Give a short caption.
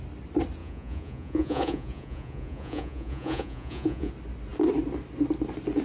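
Handling noise from a cardboard gift box and its ribbon: irregular scratches, light knocks and rustles as the ribbon is pulled loose and the box is turned over in the hands.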